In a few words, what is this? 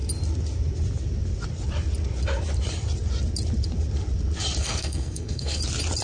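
dog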